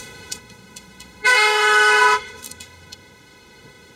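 Car horn giving one steady honk of about a second, starting about one and a half seconds in, sounded at a pedestrian in the car's path.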